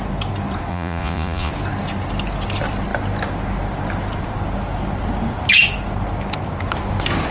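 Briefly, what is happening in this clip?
Budgerigars making short soft chirps and clicks.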